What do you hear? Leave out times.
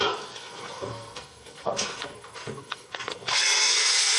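Wires being handled and pushed into a steel electrical panel enclosure: scattered clicks, taps and rustling.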